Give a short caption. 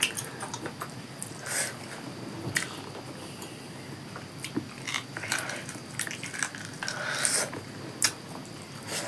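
Close-up chewing and biting: wet mouth clicks and smacks, with scattered sharp clicks, as a mouthful of rice and buffalo meat is eaten by hand.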